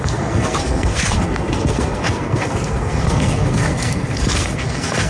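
Footsteps of people walking on a path strewn with dry leaves, an irregular series of steps.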